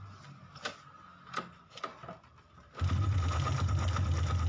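A few sharp clicks, then about three seconds in a motorcycle engine fitted with an aftermarket carburettor starts. It at once runs loud and steady, with a fast, even beat.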